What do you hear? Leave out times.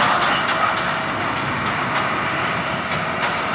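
Tractor-drawn Massey Ferguson conventional small square baler and Bale Baron bundler working, a steady mechanical clatter over the tractor's engine.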